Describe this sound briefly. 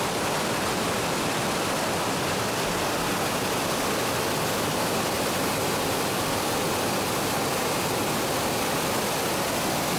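Waterfall: whitewater cascading over rock slabs, a steady, loud rush of water.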